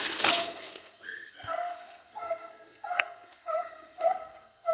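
Rustling of brush for about the first second, then a hunting hound baying on a chase, a steady run of short calls about two a second.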